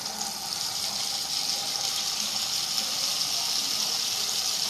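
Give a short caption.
Marinated chicken pieces sizzling in hot oil in a non-stick kadai as they are laid in.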